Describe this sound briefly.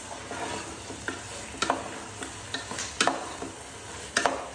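Loose carrot halwa being stirred in a pan over high flame.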